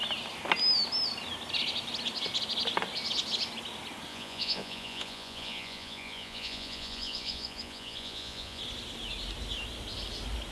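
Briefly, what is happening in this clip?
Small birds chirping and calling almost without pause over a soft outdoor background.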